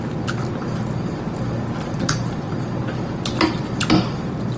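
Someone eating spaghetti close to the microphone: quiet chewing with a handful of short, sharp clicks and smacks, the loudest about four seconds in.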